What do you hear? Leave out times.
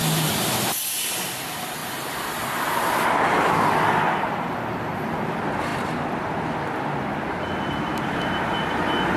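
Street traffic as a New Flyer E40LFR electric trolleybus comes up the road among passing cars.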